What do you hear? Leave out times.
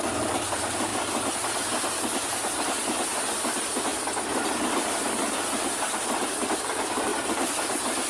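Diesel-hauled express passenger train, led by a GE U40 locomotive, passing close at speed: a loud, steady rush of wheels on rails and passing coaches.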